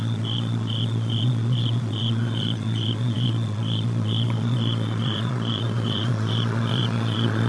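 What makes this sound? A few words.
cricket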